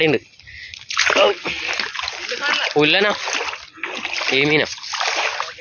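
Water splashing and sloshing as people wade through a pond and work a fishing net, with short voices calling out several times over it.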